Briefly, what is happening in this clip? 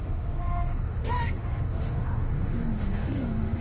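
Steady low road and engine rumble inside a car driving slowly.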